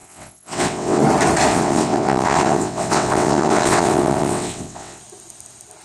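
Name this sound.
roller ramp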